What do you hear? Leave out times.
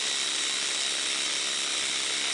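DeWalt DCF887 XR brushless impact driver hammering without a break on its top speed setting as it drives a 10-inch by half-inch lag screw into a log.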